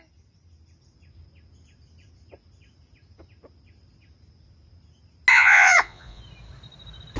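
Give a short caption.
Junglefowl rooster crowing.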